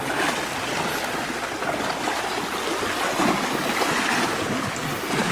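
Steady rushing wash of sea water, waves breaking and washing on the shore.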